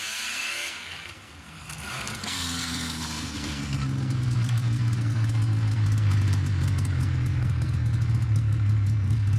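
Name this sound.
snowmobile engine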